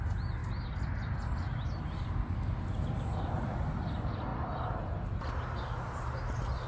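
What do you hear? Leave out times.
Small birds chirping now and then, over a low, steady rumble.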